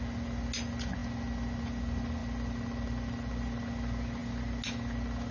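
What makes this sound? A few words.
spoon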